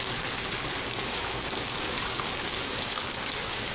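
Heavy rain falling, a loud steady hiss close on the microphone.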